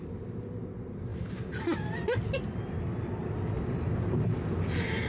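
Tesla electric car accelerating, heard from inside the cabin: road and tyre rumble grows louder as it picks up speed, with a faint rising motor whine. A few brief vocal exclamations come about one and a half seconds in.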